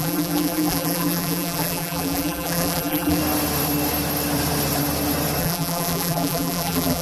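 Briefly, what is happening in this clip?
Tractor engine under load driving a Kemper Champion 2200 single-row forage harvester as it chops maize: a steady, loud machine hum with a few held engine tones.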